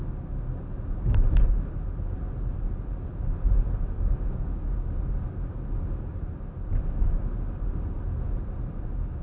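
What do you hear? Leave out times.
A car driving, with a steady low rumble of engine and road noise.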